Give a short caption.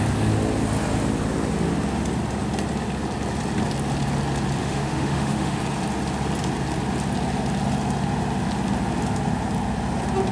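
Komatsu PC75UU mini excavator's diesel engine running steadily while it works.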